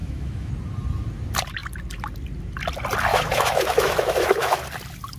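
A plastic toy being swished by hand through a basin of muddy water, splashing and sloshing, loudest in the second half. A few sharp clicks come about a second in, before the splashing.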